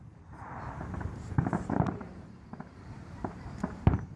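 Fireworks display: aerial shells bursting with a series of sharp bangs at irregular intervals, after a swelling hiss in the first couple of seconds.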